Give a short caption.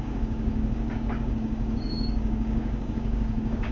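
Commercial coin-operated tumble dryers running: a steady low rumble and hum with an even drone.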